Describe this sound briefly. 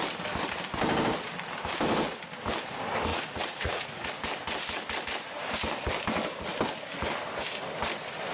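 Machine-gun fire: bursts of rapid shots following one another, overlapping.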